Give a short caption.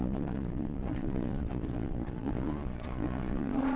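Nissan rally car's engine heard from inside the cabin at high revs on a gravel stage.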